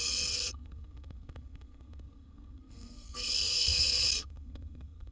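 Barn owl nestlings giving two hoarse, hissing 'snore' calls, each about a second long: one right at the start and a longer one about three seconds in. This harsh hiss is the call barn owl nestlings use to beg for food.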